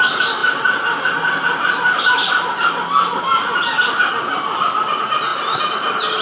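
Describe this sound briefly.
Several birds chirping and calling in the tree canopy, many short overlapping calls, over a steady high drone.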